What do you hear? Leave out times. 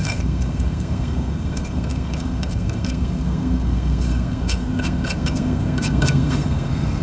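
Pencil lead scratching and rubbing over the underglazed surface of a stoneware mug.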